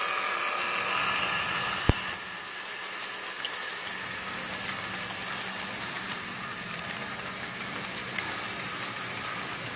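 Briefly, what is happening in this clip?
HO scale F7 model diesel locomotives and passenger cars running on layout track: a steady electric motor whir with the wheels rattling over the rails.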